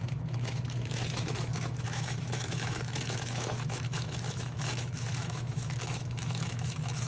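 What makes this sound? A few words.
crunching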